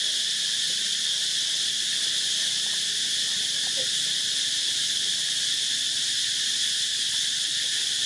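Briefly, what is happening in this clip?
A steady, high-pitched chorus of insects droning without a break.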